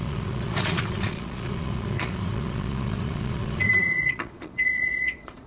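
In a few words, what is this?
microwave oven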